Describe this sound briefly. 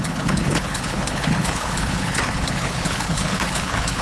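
A car engine idling, heard from inside the stationary car, with raindrops tapping on it in scattered light clicks.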